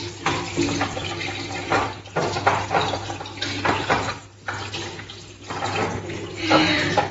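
Tap water running and splashing onto a plastic washing-machine detergent drawer as fingers rinse out its compartments in a sink. The splashing changes and drops out briefly a few times as the drawer is moved under the stream.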